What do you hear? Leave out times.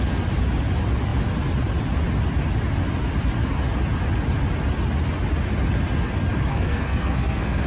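Steady downtown street traffic on rain-wet roads: a constant low rumble of cars and buses under an even hiss.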